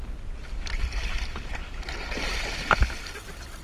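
Water splashing and churning as a snagged paddlefish thrashes beside the kayak and pulls away, with a sharp knock about three seconds in.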